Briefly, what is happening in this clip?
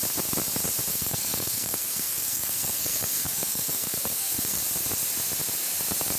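CNC laser cutter cutting sheet metal.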